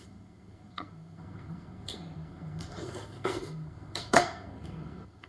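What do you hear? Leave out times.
Close-up eating sounds: wet smacking and chewing while picking at and eating seafood-boil crab and crawfish, with a few sharp clicks at irregular intervals.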